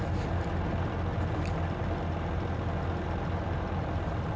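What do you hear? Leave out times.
Vehicle engine running steadily with a low hum, and a few faint clicks over it.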